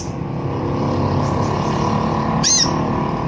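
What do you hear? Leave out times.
Purple-throated sunbird (kolibri ninja) giving short, high chirps: scattered single notes, quick runs of three or four, and several sharp falling calls. A low steady hum runs underneath.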